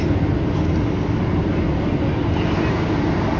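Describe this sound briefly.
Inside a Class 159 diesel multiple unit on the move: a steady rumble from the wheels on the rails and the underfloor diesel engine, with clickety-clack over rail joints and points.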